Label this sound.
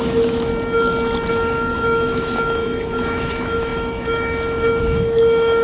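engine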